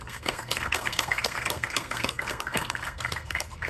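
Audience applauding, starting a moment in and dying away near the end.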